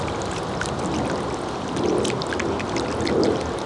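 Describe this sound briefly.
Water trickling steadily in a bird bath.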